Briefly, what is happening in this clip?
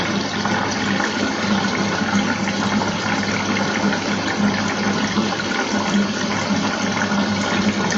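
Front-loading Arçelik washing machine filling with water: a steady rush of water running into the drum, over a steady low hum.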